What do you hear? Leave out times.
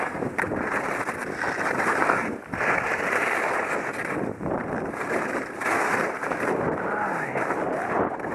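Skis scraping and chattering over hard, icy moguls on a steep descent, mixed with wind rushing over a helmet-mounted microphone; the noise swells and drops with each turn.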